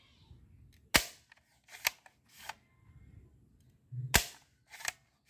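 Plastic toy gun being worked and dry-fired by hand: about six sharp, short plastic snaps at uneven intervals from its spring and pump mechanism.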